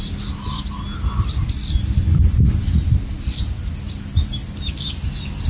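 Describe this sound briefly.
Small birds chirping, many short faint calls, over a steady low rumble.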